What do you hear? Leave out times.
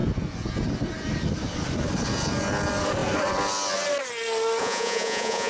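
Alfa Romeo 155 DTM's naturally aspirated V6 racing engine at full throttle as the car climbs through a hairpin.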